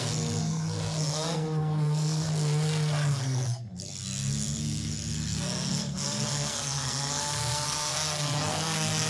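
Several bump-and-run race cars' engines revving hard together, their pitch rising and falling as they accelerate and lift, with a short dip in loudness about three and a half seconds in.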